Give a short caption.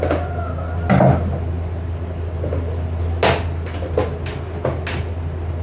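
Irregular clicks and knocks of a CNY E900 embroidery machine's plastic casing, a screwdriver and screws being handled and set down on a wooden workbench as the case is taken apart, a dozen or so sharp ones in all. A steady low hum runs underneath.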